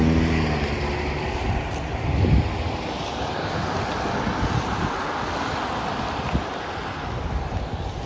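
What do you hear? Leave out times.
Street traffic on a wet, slushy road: tyres hissing through water as cars go by.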